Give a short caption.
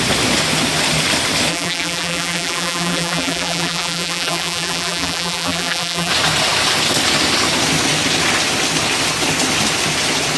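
Heavy rain falling steadily on garden foliage and a paved patio in a storm, an even hiss with a few sharper drop taps.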